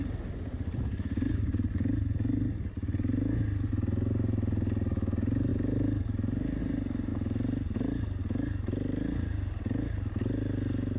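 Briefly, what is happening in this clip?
KTM 450 EXC's single-cylinder four-stroke engine running under constantly changing throttle, its note rising and falling and dipping briefly several times. Frequent clatter and knocks from the bike working over rough off-road ground run through it.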